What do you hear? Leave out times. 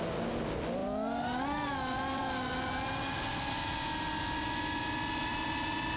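Geprc Mark 5 five-inch FPV quadcopter's brushless motors and propellers whining as it flies.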